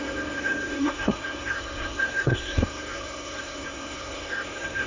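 Milling machine spindle running with a steady hum and whine while a chamfer mill works on a brass part. A few short sharp clicks come in the first three seconds.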